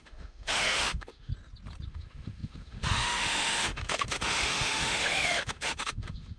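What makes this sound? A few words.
power tool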